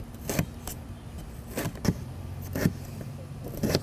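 Chef's knife chopping a jalapeño pepper on a plastic cutting board: about five separate knocks of the blade on the board, unevenly spaced.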